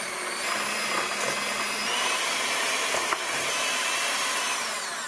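Electric hand mixer with wire beaters running steadily with a high whine as it creams softened butter and sugar in a stainless steel bowl. Near the end it is switched off and the whine falls in pitch as the motor winds down.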